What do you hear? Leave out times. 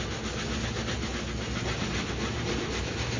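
Two small bristle brushes scrubbing white sneakers with soapy shoe cleaner: a steady, quick back-and-forth rubbing.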